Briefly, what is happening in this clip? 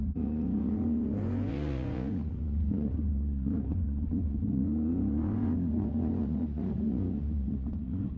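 Can-Am Outlander 850 XMR's V-twin engine revving up and down again and again while the ATV drives through mud.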